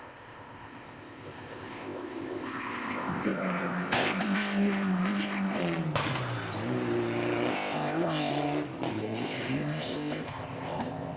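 Rally car approaching and passing close on a gravel-and-tarmac stage. Its engine revs hard, and the pitch swings up and down through gear changes and lifts. There are a few sharp cracks near the end as it moves away.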